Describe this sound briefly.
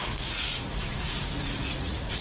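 A cloth shop rag wiping and rubbing over an ATV engine case.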